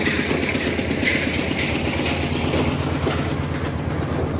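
A small engine running steadily at a constant speed, with a fast, even chugging beat.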